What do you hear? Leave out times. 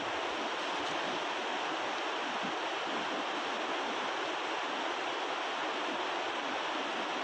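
Water pouring over a river weir.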